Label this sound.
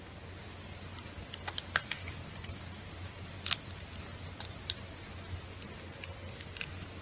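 paper folding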